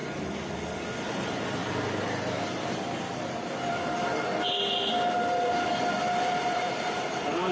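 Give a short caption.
Busy background ambience: indistinct voices over a low rumble.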